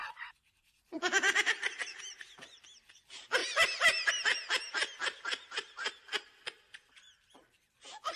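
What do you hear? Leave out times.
High-pitched, rapid laughter in quick pulses, coming in about four bouts separated by short breaks.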